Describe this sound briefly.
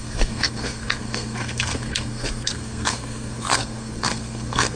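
Close-miked chewing and crunching of a shredded raw cabbage and vegetable salad: faint, irregular small mouth clicks and crunches throughout.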